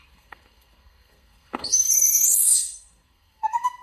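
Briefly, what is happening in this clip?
Baby macaque's high-pitched, bird-like squealing calls as it begs for food.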